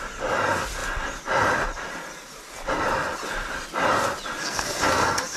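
A person breathing hard while running through tall grass, with a heavy breath about once a second and grass brushing past.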